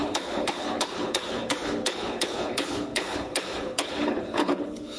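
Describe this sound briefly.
Hand hammer striking steel locking pliers clamped onto the drive shaft of a disc mower's cutter bar, metal on metal, to drive the stuck shaft out.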